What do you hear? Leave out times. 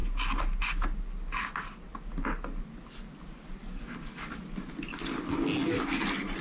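Hands handling a spiral-bound scratch-art book as it is closed.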